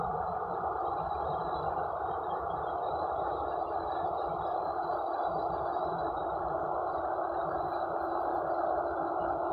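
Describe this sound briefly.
Boeing 737 jet engines running at low power while the airliner taxis onto the runway: a steady, muffled rush.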